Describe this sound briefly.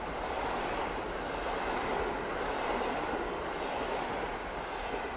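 Long train of PKP Intercity passenger coaches running past close by at speed: a steady rush of wheels on rail with faint rail clatter.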